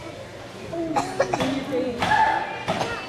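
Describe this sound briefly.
Indistinct voices chattering in a large gym hall.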